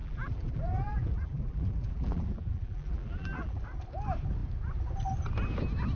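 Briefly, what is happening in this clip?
Motorcycle engine and wind buffeting on the rider's camera while riding a gravel track.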